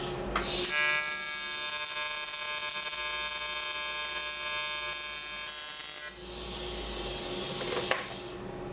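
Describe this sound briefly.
TIG welder arc buzzing steadily while welding aluminum tabs, run on AC as aluminum needs. There are two welds.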